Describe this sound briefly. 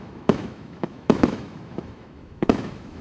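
A 150-shot fireworks cake (AF150-C, 30 mm tubes) firing shot after shot in a continuous run.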